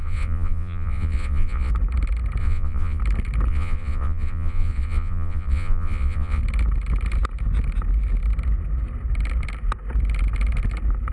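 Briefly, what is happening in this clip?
Heavy, steady low rumble of wind buffeting and trail vibration on a mountain bike rider's action camera, with scattered knocks as the bike rolls over the dirt and stony track.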